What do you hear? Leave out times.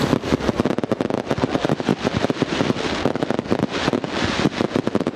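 Fireworks display: many aerial bursts going off in quick succession, a dense, unbroken stream of bangs and crackles with no let-up.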